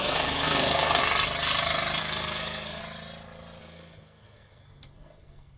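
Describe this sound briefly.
Rally cars at speed on a gravel stage. An engine grows louder and revs hard as a car approaches.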